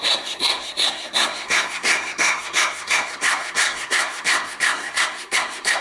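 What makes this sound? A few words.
coping saw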